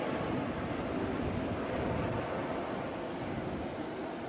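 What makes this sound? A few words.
aircraft engine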